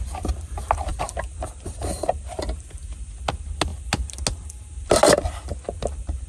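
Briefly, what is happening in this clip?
Irregular handling sounds: scattered clicks and knocks.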